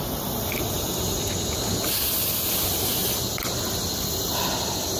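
Steady high-pitched chorus of insects such as crickets. A brief rustle comes about two seconds in and a single sharp click about a second and a half later.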